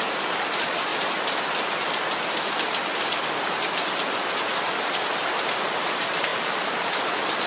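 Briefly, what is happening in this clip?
Steady rain falling, an even hiss dotted with many small drop impacts.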